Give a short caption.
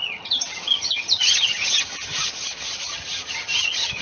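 Small birds chirping in short stepped phrases.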